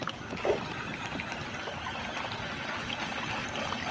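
Water trickling and lapping against a small boat's hull, a steady soft wash.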